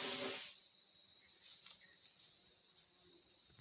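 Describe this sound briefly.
Steady high-pitched drone of forest insects, broken by occasional knocks and clatters of heavy sawn ulin (Borneo ironwood) planks being handled and set down.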